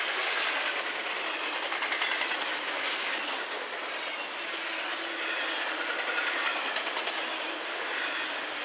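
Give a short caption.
Double-stack intermodal freight cars rolling past at speed: a steady, loud rush of steel wheels on rail, swelling and easing slightly as the cars go by.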